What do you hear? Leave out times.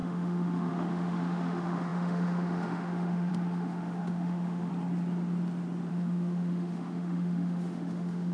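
Steady low hum over a soft hiss of background noise, with a few faint clicks.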